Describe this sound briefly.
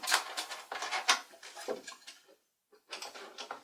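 Irregular scraping, rubbing and clicking of a low-profile graphics card's metal bracket against the steel computer case and slot as it is worked into place.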